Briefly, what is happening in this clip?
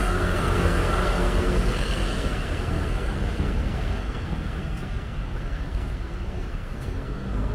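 City street traffic: a motor vehicle passes close.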